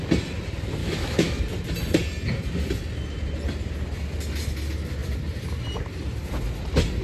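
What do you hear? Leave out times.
Diesel locomotive running while freight cars roll slowly during a yard switching move, with a steady low engine drone.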